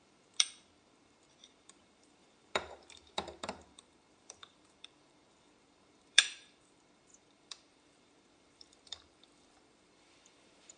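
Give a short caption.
Glassware and a spoon clinking and tapping.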